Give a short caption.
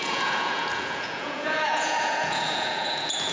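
Sports shoes squeaking repeatedly on a sports-hall floor during an indoor football game: many short, high squeals come one after another. The ball is kicked and bounces, and players' voices are heard, all echoing in the large hall.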